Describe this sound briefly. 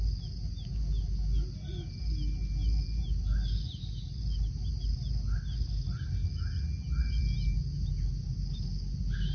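Quail chicks peeping in short, high, rapid cheeps.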